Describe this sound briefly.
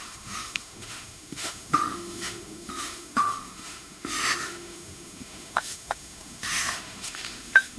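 Scattered clinks, taps and scrapes of a metal spoon and cooking utensils against a bowl and pots, with some stirring and pouring of liquid.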